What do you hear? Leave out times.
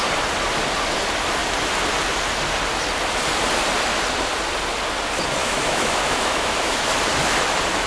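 Ocean surf from a background sound track: a steady rush of waves that swells and eases slowly.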